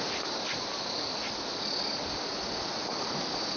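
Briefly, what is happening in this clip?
Steady high-pitched chorus of insects buzzing.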